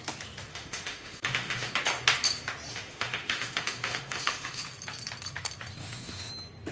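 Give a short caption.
Quick footsteps going down a staircase in flat slip-on shoes, an irregular run of light taps and knocks mixed with the rub of a hand-held phone, over a steady low hum.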